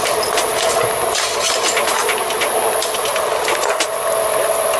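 Dual-shaft shredder running with a steady hum from its turning steel cutter wheels, with irregular sharp clicks and knocks as a soft dinosaur toy bounces on the cutters.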